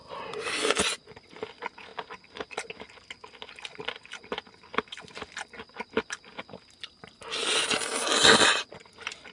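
A person chewing a mouthful of raw beef yukhoe with abalone and pear, with many small mouth clicks. There is a louder rushing sound near the start and again about seven and a half seconds in, lasting about a second.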